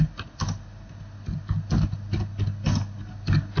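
Computer keyboard typing: an irregular run of keystroke clicks as a sentence is typed.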